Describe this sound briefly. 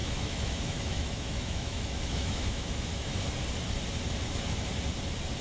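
Steady engine and propeller drone of a light propeller airplane in cruise, heard inside the cockpit: a loud, even cabin noise with a deep hum and rushing air.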